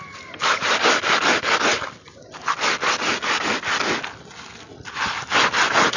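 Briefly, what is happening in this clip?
Wet vine stems and leaves being rubbed back and forth by hand on a flat stone grinding slab.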